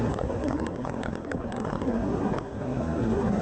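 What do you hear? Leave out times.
A car's engine running under way, with steady road and wind noise filling the cabin.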